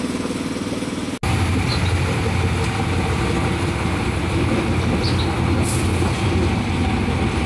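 Diesel engine of the SRT GE shunting locomotive No. 4015 running as it creeps along the platform track: a steady low rumble. A brief high hiss about five and a half seconds in. Before a cut about one and a half seconds in there is a different, steadier hum.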